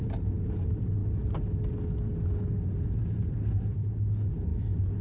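Loud, steady low rumble heard inside the cabin of an AirAsia Airbus A320-family airliner on its landing roll, ground spoilers deployed: engine and runway noise as the aircraft decelerates. A faint steady tone sits above the rumble, and two sharp clicks come about half a second and one and a half seconds in.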